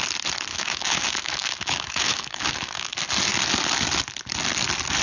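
Clear plastic packaging bag crinkling and crackling as hands open it to take out a pair of fabric headbands. The dense crackle stops near the end.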